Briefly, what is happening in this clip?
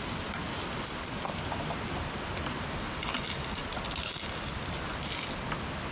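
Steady rush of a creek.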